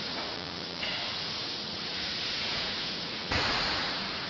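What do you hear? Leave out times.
EAZE OFF heavy-duty power hide puller stripping the hide off a hanging beef carcass.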